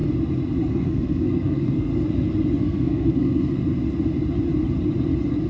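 Steady low roar inside the cabin of a Boeing 737-700 in flight: the noise of its CFM56-7B engines and the airflow over the fuselage.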